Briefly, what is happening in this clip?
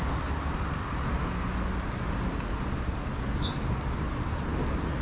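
Steady traffic noise from the nearby Acceso Tigre motorway, mixed with the rumble of riding a mountain bike along the road.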